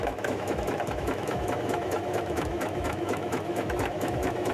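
Singer domestic electric sewing machine running steadily at an even speed, its needle making rapid, even strokes as it sews a zigzag stitch joining the two ends of a waistband elastic.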